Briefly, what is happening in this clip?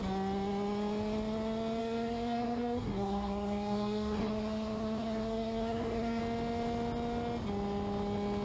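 125cc TM shifter kart's two-stroke engine heard from onboard at racing speed.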